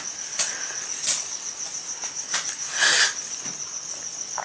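A few short scratches of a pen writing and underlining on notebook paper, the loudest a little after three seconds in, over a steady high-pitched trill.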